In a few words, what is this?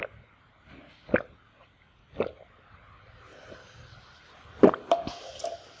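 swallowing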